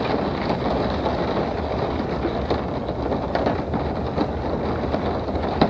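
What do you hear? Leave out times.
Rain falling on a car's windows, heard from inside the car: a steady hiss of rain with scattered sharper taps of individual drops striking the glass.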